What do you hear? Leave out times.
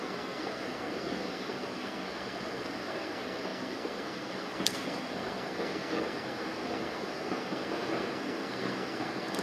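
Steady background hiss with a faint low hum, a room tone with a few faint soft ticks scattered through it.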